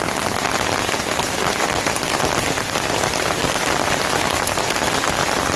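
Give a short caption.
Heavy rain falling, a dense steady hiss with a patter of drops.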